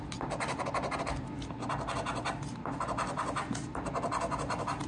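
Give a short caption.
A coin-style scratcher rubbed quickly back and forth over a scratch-off lottery ticket, scraping off the coating in rapid rasping strokes, with a few short, sharper scrapes.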